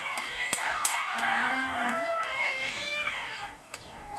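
A rooster crowing, with long calls that rise and fall in pitch, the longest about halfway through; a few sharp clicks sound alongside.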